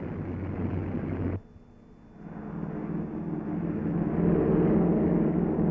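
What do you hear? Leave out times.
Lockheed Constellation's four Wright R-3350 radial piston engines running with propellers turning.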